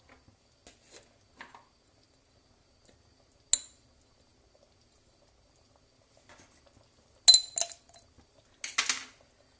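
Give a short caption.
Steel perforated skimmer ladle clinking and scraping against an aluminium cooking pot while stirring a thick curry, in scattered short bursts.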